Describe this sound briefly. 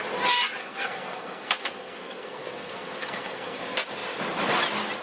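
A machine running steadily with a low hum, broken by a few sharp knocks.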